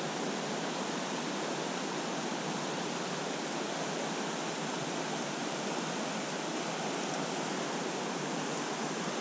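Shallow trout stream running over riffles: a steady, even rush of water.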